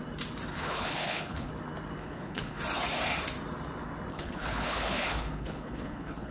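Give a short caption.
Vegetable peeler scraping strips of skin off an aubergine.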